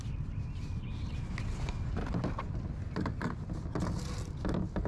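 Small objects being handled on a folding table, with several sharp knocks and clacks as items are picked up and set down, a pair about two seconds in, another pair about a second later, and the loudest near the end, over a steady low rumble.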